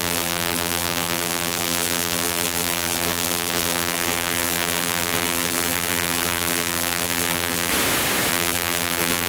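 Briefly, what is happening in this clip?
Whitewater rapids and a waterfall rushing over rock ledges: a loud, steady rush of water that never lets up.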